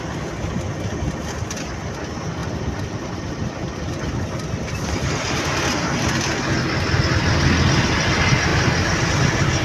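Steady road and engine noise of a vehicle moving along a highway, heard from inside, growing a little louder in the second half.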